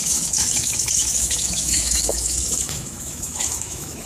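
Running water, a steady hissing spray with scattered drips and two sharp clicks about two and three seconds in; it grows quieter in the last second and a half.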